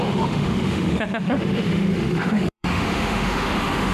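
Steady low hum of motor vehicles and traffic, with a few brief voices. About three seconds in the sound cuts off abruptly and gives way to a steady rush of road noise with a deep rumble.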